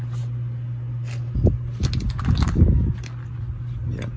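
Small plastic chess pieces clicking as they are set on a pocket-size chess board, with louder handling bumps and rustles about two seconds in, over a steady low hum.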